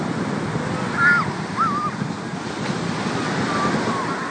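Steady rushing noise of ocean surf and wind, with a few faint, high, wavering calls at about one and two seconds in and again near the end.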